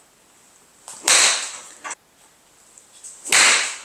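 Two golf wedge swings on an artificial-turf hitting mat: each is a sudden, sharp strike of the club through the mat that fades out quickly. The first comes about a second in and the second about three and a half seconds in.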